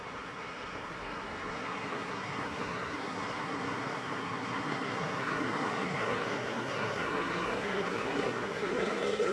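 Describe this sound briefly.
Heavy-haulage truck towing a many-wheeled platform trailer loaded with a diesel locomotive, passing slowly.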